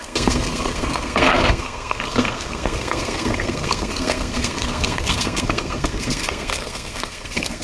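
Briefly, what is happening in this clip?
Mountain bike riding over leaf-covered, rocky dirt singletrack: tyres crunching through leaves and dirt, with many sharp clicks and rattles from the bike over rocks and roots.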